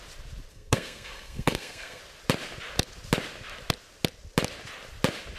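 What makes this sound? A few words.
firework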